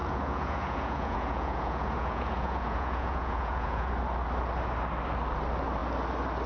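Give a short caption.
Steady roar of road traffic passing on the roads beside the canal, an even noise with no single vehicle standing out.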